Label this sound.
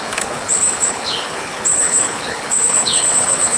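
insect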